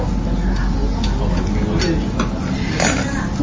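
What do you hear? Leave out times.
Metal spoon scraping and clinking in a stainless steel rice bowl, several short sharp clicks. Behind it is a steady low hum with a faint sizzle, typical of meat grilling on a tabletop barbecue.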